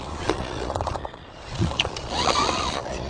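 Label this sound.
rustling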